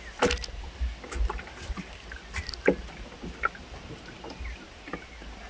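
Sparse light knocks and clicks from a hoop net being handled in a small boat, the loudest about half a second in, over a faint low rumble.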